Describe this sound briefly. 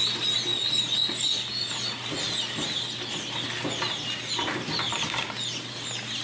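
A brood of newly hatched bobwhite quail chicks peeping without pause, many short, high cheeps overlapping one another.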